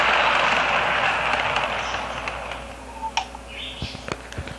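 O gauge model train rolling along tinplate track with a steady hiss of wheels and motor that fades away over the first three seconds as the train slows or draws off. After that come several sharp clicks and knocks, handling of the model.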